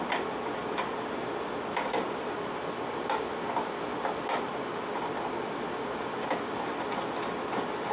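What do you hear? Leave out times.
Small hand screwdriver driving little screws into the metal parts of a Panavise 350 vise, making irregular light clicks and ticks.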